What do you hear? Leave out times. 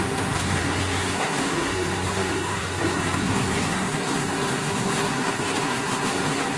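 Kubota DC-70 Plus rice combine harvester running steadily as it works through the paddy, a continuous engine drone over a dense mechanical rush.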